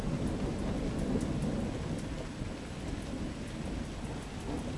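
Low rolling thunder that slowly dies away, with rain and scattered raindrop ticks.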